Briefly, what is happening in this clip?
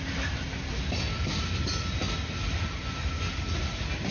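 Loaded coal train's steel hopper cars rolling past with a steady rumble, their wheels clicking and knocking irregularly over the rail joints.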